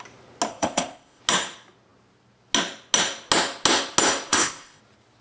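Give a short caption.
A hammer striking a metal punch held against a pistol's front sight to drift the dovetailed sight out sideways. A few light taps come first.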